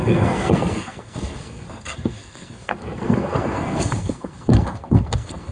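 Kayak hull being dragged up a grassy bank, scraping and swishing over the grass in pulls, with several sharp knocks, the loudest about four and a half seconds in.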